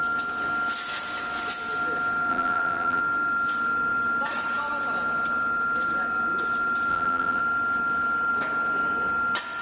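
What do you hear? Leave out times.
Factory noise around a wire mesh welding machine: a steady high-pitched whine, people talking, and sharp metallic clatter from steel wires being handled on the feeding rack.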